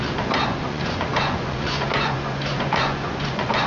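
Manual treadle pottery wheel turning as it is pedalled, with a light ticking about two to three times a second over a steady low hum.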